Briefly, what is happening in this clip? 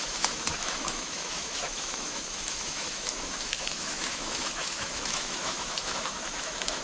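Footsteps crunching through leaf litter and brush, with scattered twig snaps and rustling as hounds work the undergrowth close by, over a steady high-pitched buzz.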